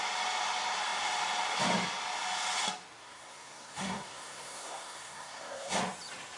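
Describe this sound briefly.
Steam locomotive blowing off steam in a loud, steady hiss.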